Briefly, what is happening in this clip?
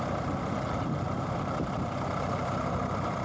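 Vintage vehicle engines heard in turn across cuts.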